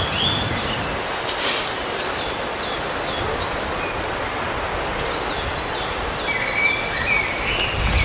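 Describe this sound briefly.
Woodland songbirds singing: repeated phrases of short, high, falling notes, three phrases in all.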